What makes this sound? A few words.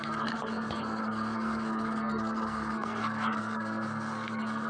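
boat engine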